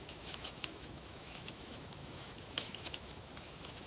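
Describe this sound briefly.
Knitting needles clicking faintly as stitches are worked, scattered sharp ticks against near silence.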